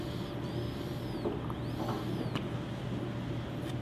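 A long draw on a mechanical vape mod with a Kayfun 3.1 rebuildable atomizer, followed by an exhale of vapor. It is heard only as a faint, steady hiss over room noise, with a couple of faint crackles in the middle.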